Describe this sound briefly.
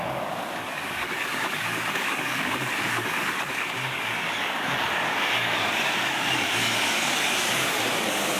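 Twin-engine jet airliner on final approach passing low overhead: steady jet engine noise.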